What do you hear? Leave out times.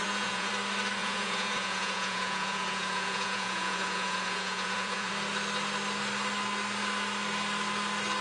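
Motor of a Marcato Atlas Motor electric pasta machine running steadily, its rollers turning as a sheet of dough is fed through to roll it thin.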